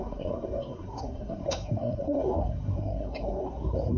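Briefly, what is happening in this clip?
Car cabin in slow traffic: a steady low engine and road rumble.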